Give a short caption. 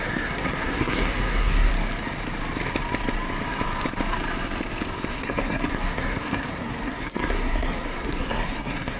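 Trial motorcycle being ridden over a rough dirt track and grass, its engine running under the noise of the ride, with irregular knocks and rattles over the bumps.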